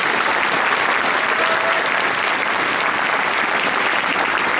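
A large crowd applauding, a dense, steady clapping.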